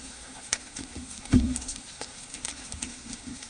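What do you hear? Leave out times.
Pressed powder bar crunching and crumbling between fingers over loose powder: many small crisp crackles and ticks.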